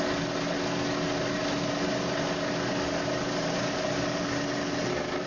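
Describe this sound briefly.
Scroll saw running steadily with a humming motor as its reciprocating blade cuts a curved outline through a wooden board.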